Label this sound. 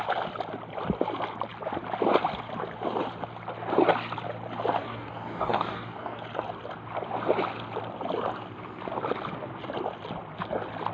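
water splashing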